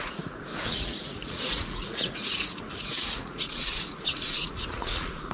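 Fly line hissing through the rod guides in a series of short, soft strokes, about one every two-thirds of a second.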